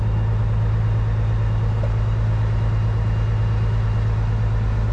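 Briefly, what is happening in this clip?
Diesel engine of a Peterbilt semi truck heard from inside the cab, running with a steady low drone as it drives at low speed.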